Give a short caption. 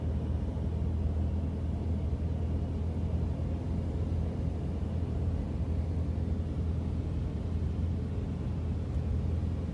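Cessna 172's piston engine and propeller droning steadily, heard from inside the cabin over a rushing noise.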